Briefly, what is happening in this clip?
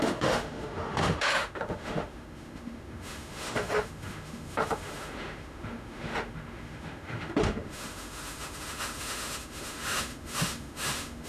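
Kitchen clatter while cooking on a gas hob: metal pots, lids and utensils clanking and clinking at irregular intervals, with a few longer rasping noises between the knocks.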